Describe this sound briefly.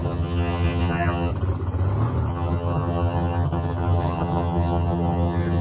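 Loud, steady low rumble of race-car engines running nearby, with people talking and calling out over it.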